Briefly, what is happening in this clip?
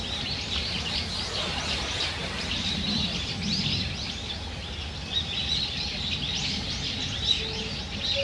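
A flock of Japanese white-eyes calling.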